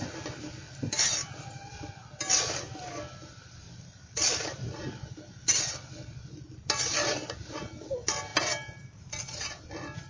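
Metal spatula stirring chopped vegetables in an aluminium karahi, scraping the pan with about eight separate strokes, each with a short metallic ring.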